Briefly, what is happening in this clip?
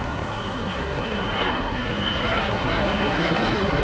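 Steady outdoor street ambience: a continuous low rumble with a thin, level high whine, slowly growing a little louder.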